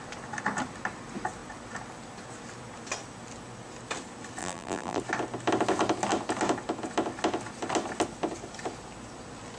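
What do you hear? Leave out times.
Small screwdriver backing screws out of the back of a Radeon HD 5770 graphics card, with the card handled on a table: an irregular run of light clicks and ticks, bunched more thickly in two spells.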